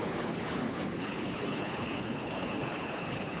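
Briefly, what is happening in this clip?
Space Shuttle Endeavour rolling out on the runway on its main gear after touchdown: a steady rushing roar that gradually fades.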